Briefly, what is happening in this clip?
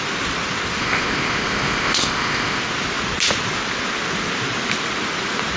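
Dry sticks snapping as firewood is gathered and broken.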